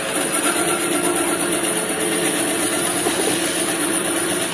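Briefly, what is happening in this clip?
Bandsaw running steadily, its blade cutting through a thick block of burl wood.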